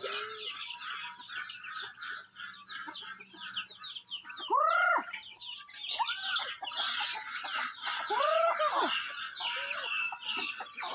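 A flock of young chickens peeping and cheeping busily while pecking at feed, with two louder short arched calls from a chicken about four and a half and eight seconds in.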